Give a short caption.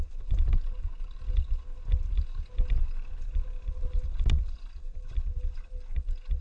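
Mountain bike descending a rough forest trail: wind rumbling on the microphone, with the bike rattling and knocking over rocks and roots.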